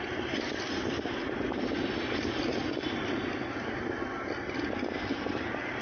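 Steady running noise of a moving vehicle on a town road, with wind fluttering on the microphone.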